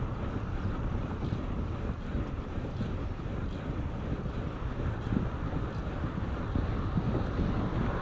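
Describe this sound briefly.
Wind buffeting the microphone of a cyclist riding along the road at speed: a steady low rush.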